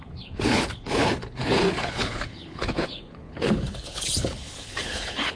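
A series of irregular scrapes and rustles as a folded electric scooter is pulled out of its cardboard shipping box, the deck rubbing against cardboard and foam packing.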